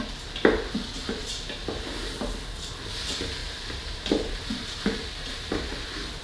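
Wooden spoon stirring arborio rice with mushrooms and onions in an Instant Pot on sauté, toasting the rice until it turns translucent: a steady sizzle with scrapes and knocks of the spoon against the pot, about two a second.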